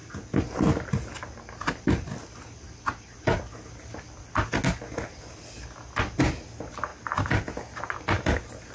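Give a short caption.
Colored heart-shaped naphthalene mothballs being crushed under a gloved hand.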